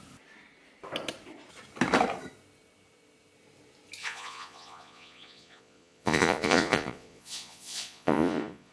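A string of short household handling sounds: knocks and clatters, and about three and a half seconds in, coffee pouring from a coffee maker's carafe into a ceramic mug.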